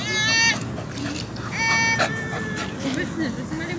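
A dog giving two short, high-pitched whines about a second and a half apart.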